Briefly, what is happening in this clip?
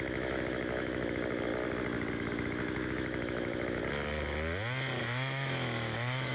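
Gas chainsaw cutting into a standing tree trunk at full throttle.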